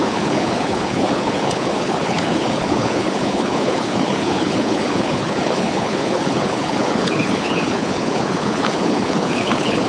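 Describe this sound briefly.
Steady rushing of a rocky jungle stream flowing over stones, with a few faint clicks.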